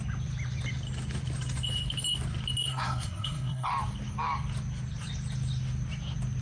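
Short, honking animal calls, four in all, the loudest near the end, over a steady low hum, with a few high chirps about one and a half seconds in.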